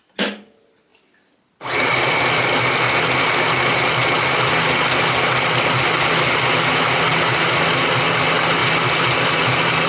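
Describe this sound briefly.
Easymaxx compact sewing machine running steadily, stitching through thick denim.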